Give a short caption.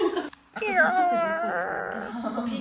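Young women talking and laughing excitedly.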